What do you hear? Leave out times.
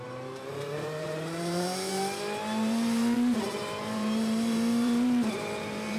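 Ferrari 488 GT Modificata's twin-turbo V8, heard from inside the cockpit.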